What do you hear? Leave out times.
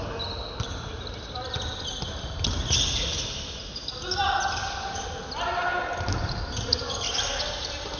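A basketball bouncing on a hardwood gym floor during play.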